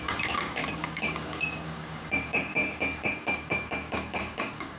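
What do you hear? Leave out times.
A metal spoon stirring in a ceramic mug, clinking against its sides in a quick, even rhythm.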